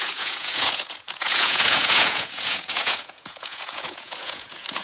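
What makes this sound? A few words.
tissue paper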